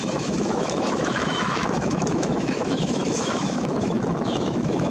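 Steady roar of airport noise from distant aircraft engines, even throughout with no single event standing out.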